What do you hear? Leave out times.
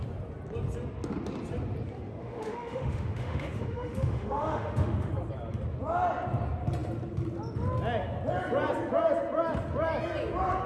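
A basketball being dribbled and bounced on an indoor gym court during a youth game, with players' feet moving on the floor and voices calling out across the hall.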